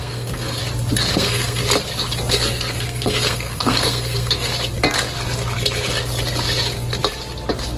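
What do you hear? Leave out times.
Irregular clinks and clatters of dishes and utensils being handled, over a steady low hum.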